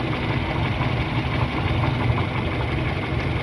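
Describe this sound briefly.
Petrol car engine idling steadily, with the hood open.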